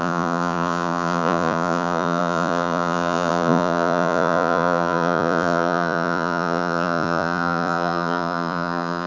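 Bombardier Flexity 2 light-rail tram running along its track, heard from the driver's cab: a steady rumble of wheels and running gear, with a faint high whine that slowly drops in pitch as the tram slows into a stop.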